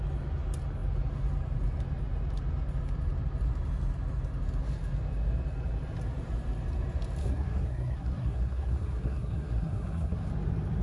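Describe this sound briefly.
Steady low rumble of road and engine noise heard from inside a moving car's cabin, with a few faint clicks.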